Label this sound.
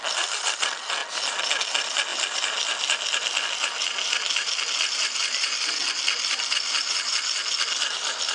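model locomotive motor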